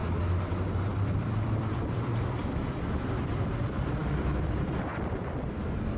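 Steady engine drone and road noise of a moving bus on a highway, heard from inside the bus.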